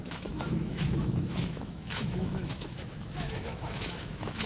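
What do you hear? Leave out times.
Footsteps of someone walking on a grassy dirt track, with irregular scuffs, rustles and clicks of handling noise, and a faint murmur of voices in the distance.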